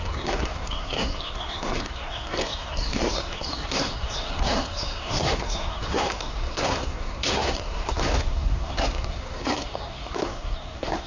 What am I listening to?
Walking on a gravel forest road. River noise nearby.